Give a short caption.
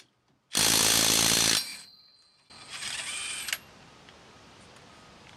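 Cordless impact wrench run on the nuts of a truck's wheel spacer at the bare hub.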